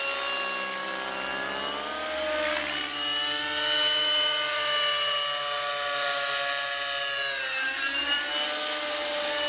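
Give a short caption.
Glow-fuel (nitro) engine and rotors of a radio-controlled helicopter running at high revs in flight. The pitch drops and climbs back several times as it manoeuvres.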